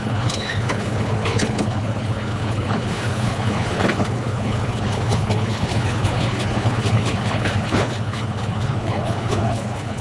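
Knife scraping the scales off a red coral grouper on a plastic cutting board: quick rasping strokes that come thicker in the last few seconds, over a steady low machine hum.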